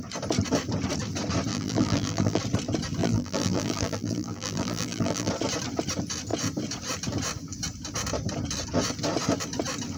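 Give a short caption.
A donkey walking along a farm lane while carrying its rider: a steady rumble and rattle with many small clicks from hooves and tack.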